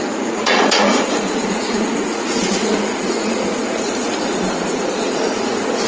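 Two sharp clinks of glass kitchenware about half a second in, then faint light clatter of bamboo skewers being picked up.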